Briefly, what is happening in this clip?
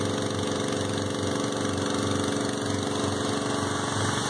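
Karcher HDS 801B hot-water pressure washer running steadily on its petrol engine, with the hiss of the high-pressure water jet from the lance.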